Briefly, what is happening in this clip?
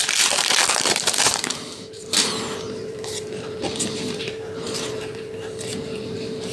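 Foil wrapper of a Magic.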